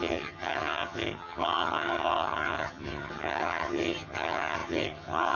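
A crowd of protesters shouting together in repeated loud bursts of many voices, about one phrase a second, like a chant.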